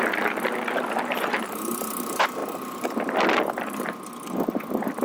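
Small 100cc motorcycle running at riding speed, heard with road and wind noise on the rider's phone microphone. A couple of sharp rattles or knocks come a little past halfway.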